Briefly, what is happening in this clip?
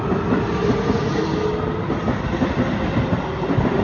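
Seibu 20000 series eight-car electric train pulling out and accelerating away.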